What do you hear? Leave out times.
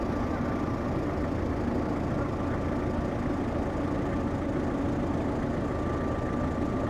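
Large car ferry's machinery running with a steady low engine hum and faint steady tones as the ship berths.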